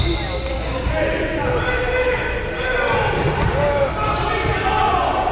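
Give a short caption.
Basketball game in a gym: the ball bouncing on the hardwood floor and sneakers squeaking, with players' and spectators' voices. Everything echoes in the large hall.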